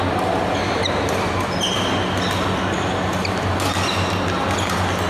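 Badminton doubles rally: sharp pops of rackets striking the shuttlecock and short squeaks of shoes on the court floor, over a steady background hum.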